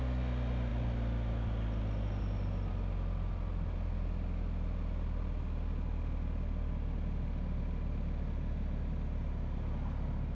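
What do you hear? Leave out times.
Motorcycle engine heard from on the bike.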